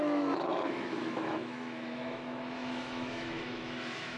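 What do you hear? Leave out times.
Porsche Boxster GTS's 3.4-litre flat-six engine being driven hard, the revs climbing and dropping several times with quick, sharp sweeps in pitch at the gear changes and throttle blips.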